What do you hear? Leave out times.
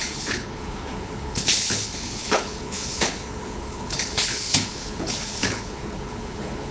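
Silicone tube bonding machine running with a steady hum, broken by repeated short hisses and sharp clacks at irregular intervals, more than a dozen times.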